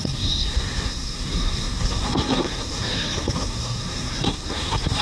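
Hands handling a nylon bushcraft kit bag: soft rustles and knocks of fabric and plastic hardware, with a sharp plastic click about four and a half seconds in as the lid's buckle is worked open.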